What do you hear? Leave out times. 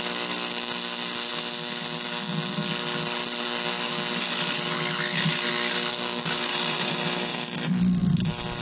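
12,000-volt electric arcs buzzing and crackling where the electrodes meet both ends of an AA battery, over a steady electrical hum.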